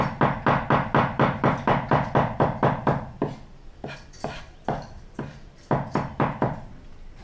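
Large kitchen knife mincing food on a round wooden chopping board: rapid, even strokes about four or five a second, slowing to a few scattered knocks about halfway through.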